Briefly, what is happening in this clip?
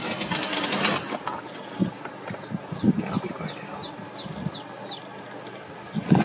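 A bird calling.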